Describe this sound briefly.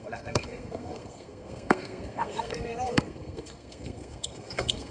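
A basketball bouncing on an outdoor concrete court.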